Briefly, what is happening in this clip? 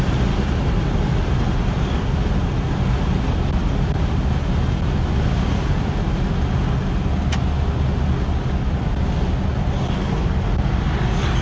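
Steady cruising noise inside the cabin of a 1958 Chevrolet Biscayne with its original 283 V8 and Powerglide automatic at highway speed: engine, tyre and wind noise blended into an even, low rumble.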